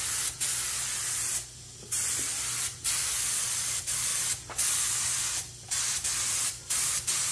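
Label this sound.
spray gun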